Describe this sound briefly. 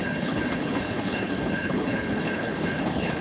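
Freight train of covered hopper cars rolling past at speed: a steady rumble of wheels on rail with some clickety-clack, and a steady high ringing tone on top.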